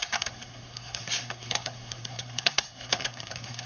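Plastic clicks and taps from the Linksys WRT150N router's plastic base plate being pressed onto the case by hand, its clips catching and snapping in, with a quick cluster at the start and more scattered clicks about a second and a half and near three seconds in.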